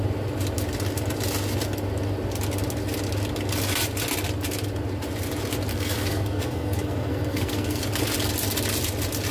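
Fried eggs sizzling in a pan over a steady low hum, with crinkling of a plastic instant-noodle packet being handled and opened around the middle.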